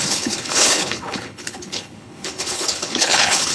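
Small plastic Lego pieces handled close to the microphone: bursts of rustling with light clicks, about a second in and again from about three seconds.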